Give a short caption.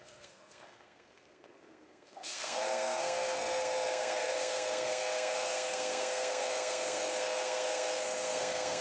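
Pressure washer rinsing soap off a car.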